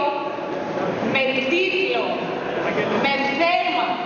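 Speech only: a woman giving a speech in Greek into a podium microphone.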